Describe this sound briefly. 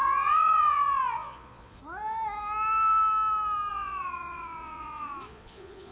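Two cats yowling at each other in a face-off: several long, wavering wails that rise and fall in pitch, sometimes overlapping.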